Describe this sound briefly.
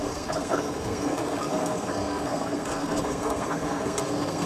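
Light rain pattering and dripping as a thunderstorm dies away, with scattered sharp drips. Behind it run a steady high trill and a low hum.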